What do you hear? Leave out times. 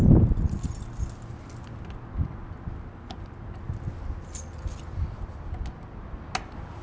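A key ring jangling as keys are sorted in the hand.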